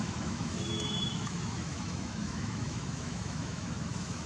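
Steady low rushing outdoor noise with no clear rhythm, and a brief faint high tone about a second in.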